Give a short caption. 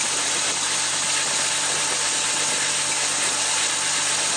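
Cable clip and nail assembly machine running steadily, a dense continuous mechanical rattle and hiss with a steady hum underneath.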